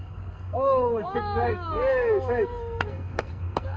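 A voice calling out in long, drawn-out, gliding tones just after a golf tee shot, then three sharp knocks about 0.4 s apart near the end.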